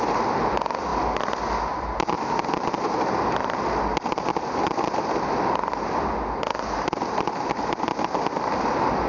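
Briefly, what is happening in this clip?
Aerial fireworks launched from street level, going off in a rapid, unbroken stream of crackles and pops with many sharp bangs as shells burst overhead.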